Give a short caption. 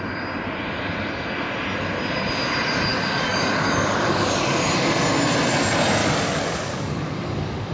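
Boeing 717's twin rear-mounted jet engines running steadily.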